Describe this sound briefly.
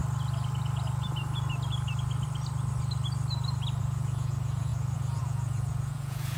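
Bush ambience: birds chirping here and there and a steady insect drone over a constant low hum.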